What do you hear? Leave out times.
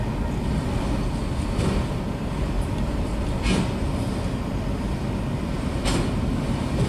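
Freight train of autorack cars rolling past at a grade crossing: a steady rumble of wheels on rail.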